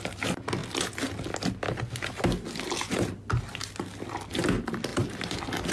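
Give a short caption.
Slime squished and kneaded by hand: a dense run of irregular wet crackles and pops as air pockets burst.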